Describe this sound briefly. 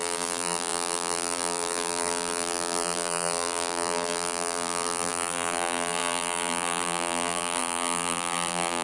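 Briggs & Stratton single-cylinder lawn mower engine running on oxygen and fuel with no throttle or choke butterfly.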